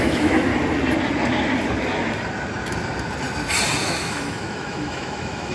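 Narrow-gauge saddle-tank steam locomotive moving slowly up to its carriage to couple on, with steam hissing from around its cylinders and a sharper burst of hiss about three and a half seconds in.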